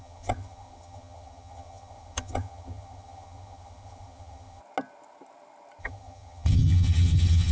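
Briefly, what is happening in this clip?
Underwater camera audio during a spearfishing dive.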